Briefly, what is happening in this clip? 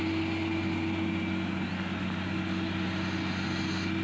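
Distant tractor engine running steadily as it pulls a land leveller across a field, heard as an even hum.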